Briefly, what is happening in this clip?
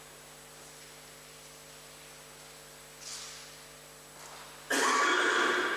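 Steady electrical mains hum under a quiet, reverberant church hall.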